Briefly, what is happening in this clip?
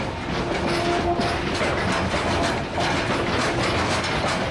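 Loaded ballast hopper wagons rolling past close by, their bogie wheels clattering steadily over the rail joints.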